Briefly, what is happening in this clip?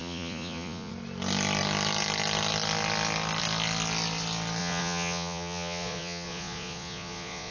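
A motor vehicle passing on the road.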